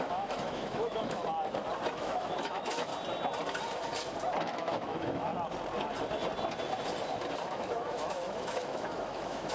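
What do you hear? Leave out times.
Backhoe loader's engine running as its bucket breaks down a brick wall, with bricks and rubble crashing down several times, under steady crowd voices.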